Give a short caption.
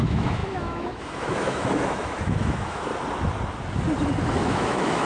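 Wind buffeting the microphone over the wash of small waves on a sandy beach, with uneven gusts.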